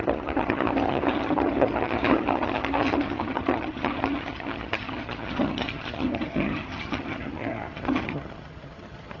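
A troop of cavalry horses galloping: a dense, irregular clatter of hoofbeats on a dirt street with voices over it, easing off near the end.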